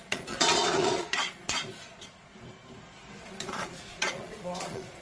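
A spatula stirring and scraping chopped onions and green peppers around a frying pan in quick, irregular strokes. The strokes are loudest about a second in, ease off midway and pick up again near the end.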